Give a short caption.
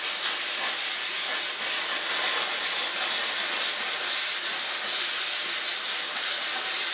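Titanium Plasma 45 plasma cutter cutting through steel plate: a loud, steady hiss of the plasma arc and its compressed air.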